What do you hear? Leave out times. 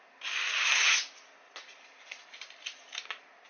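Sharpened kitchen knife and cleaver blades slicing through a sheet of magazine paper held in the air, a test of edge sharpness.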